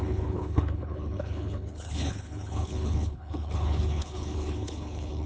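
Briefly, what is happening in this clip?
A boat's engine running steadily: a deep rumble with a steady hum above it, over wind and water noise.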